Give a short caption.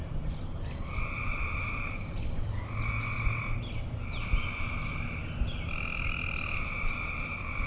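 Frogs croaking.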